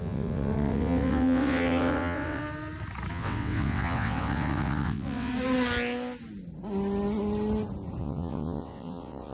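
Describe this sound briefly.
Vehicle engine accelerating hard.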